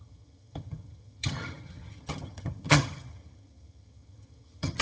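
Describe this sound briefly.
Kitchen doors, the oven door among them, being handled and shut: a series of clunks and thuds.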